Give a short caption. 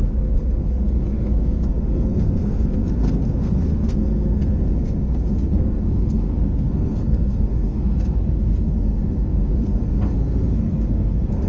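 Jet airliner cabin noise during the takeoff roll and lift-off: a loud, steady rumble of the engines at takeoff thrust and the wheels on the runway.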